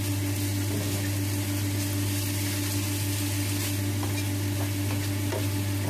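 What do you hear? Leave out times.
Sliced pork sizzling steadily in a non-stick frying pan over a gas flame, with a few scattered sharp knocks and clicks of a spatula against the pan. A steady low hum runs underneath.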